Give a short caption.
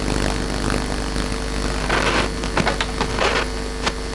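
Steady low hum under quiet room tone.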